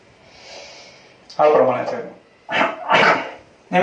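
Marker pen briefly scratching on a whiteboard, followed by a man's drawn-out spoken syllables.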